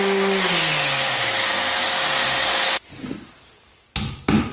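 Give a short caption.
Woodworking tool sounds in sequence on walnut.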